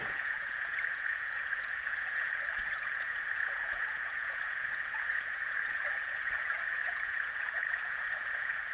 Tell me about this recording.
Middle Mill Wier, an old water will that now functions as a waterfall. Hydrophone recordings, the weather was mild but there had been rainfall and the river level was slightly higher/more murkier than usual. Recording around 5:00pm.